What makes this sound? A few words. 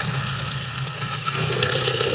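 outboard motor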